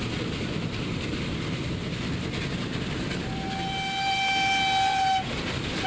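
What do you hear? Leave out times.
Steam locomotive Ol49-59 running at speed, heard from its footplate as a steady loud din.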